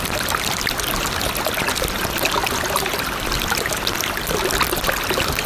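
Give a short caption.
Steady rush of running water, like a stream.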